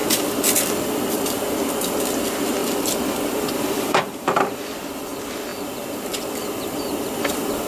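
A sharp knock about halfway through and a softer one just after, as a plastic bottle is set down on a camp table, over a steady low rushing sound.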